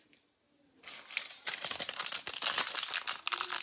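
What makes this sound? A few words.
card pack wrapper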